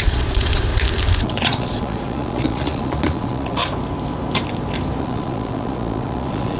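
Kitchen utensil sounds: scattered taps, clicks and clinks of a table knife and a spatula against a plate and toast, busiest in the first half, over a faint steady tone.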